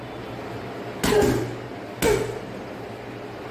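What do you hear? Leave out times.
Boxing-gloved punches striking a hanging heavy punching bag.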